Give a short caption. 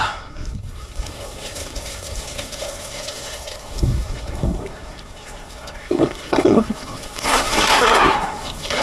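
Antifreeze coolant pouring and splashing from a just-freed coolant hose into a drain pan.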